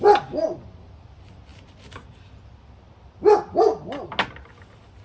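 Dog barking in short yaps: two near the start, then a quick run of four about three and a half seconds in. Faint knife taps on a wooden cutting board fall between the barks.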